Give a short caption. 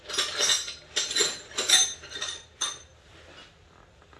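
Metal wrenches clinking and clattering as they are handled against each other and the brake hardware.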